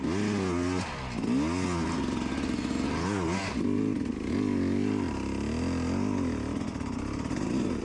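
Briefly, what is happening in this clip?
Dirt bike engine revving hard and unevenly, the pitch rising and falling with repeated throttle blips as the bike picks its way over rocky terrain.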